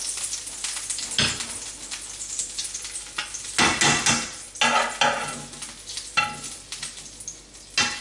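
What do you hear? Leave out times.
Eggs sizzling in a nonstick frying pan while a metal spoon clinks and scrapes against the pan.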